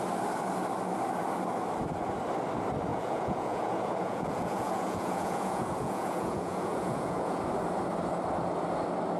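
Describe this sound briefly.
Keihan Main Line electric train running along the station track.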